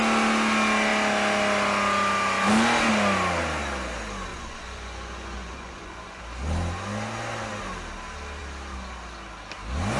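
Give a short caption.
A 2005 BMW 325ci's 2.5-litre inline-six is revved several times from idle, heard at the exhaust. There is a slow climb and fall.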